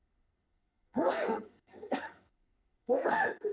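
A man coughing in three bouts about a second apart, starting about a second in.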